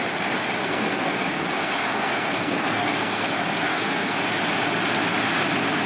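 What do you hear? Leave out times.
Sugarcane harvester and the haul-out tractor beside it running while cutting and loading cane: a steady, loud din of engines and machinery that swells louder a few times.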